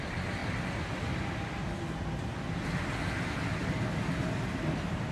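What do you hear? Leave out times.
Articulated low-floor tram running past on a curved track loop.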